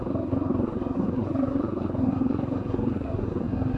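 Honda XR650L's single-cylinder four-stroke engine running at a steady speed while riding, with a fast, even pulse to its note.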